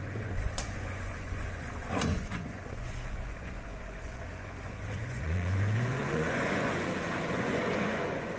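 Nissan Patrol K260 engine running low and steady, then revving up from about halfway through as the truck pulls away along the soft track. A brief sharp sound about two seconds in.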